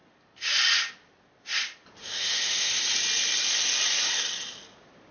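Compressed air hissing from a Lego Technic pneumatic system in three bursts: two short ones, then a longer, steady hiss of about two and a half seconds that stops abruptly.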